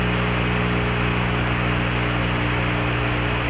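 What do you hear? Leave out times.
Steady electrical hum with even background hiss from an open radio link between transmissions, no voices.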